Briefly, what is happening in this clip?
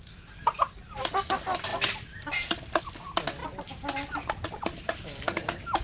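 Young Aseel chickens clucking in short, soft calls while pecking grain from a plastic feeder pan, with many sharp taps of beaks against the plastic.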